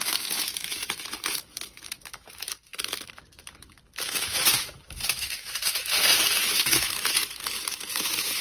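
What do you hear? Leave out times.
Plastic packaging crinkling and rustling as it is handled, in uneven stretches with short pauses.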